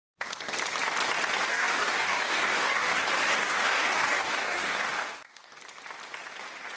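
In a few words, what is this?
applause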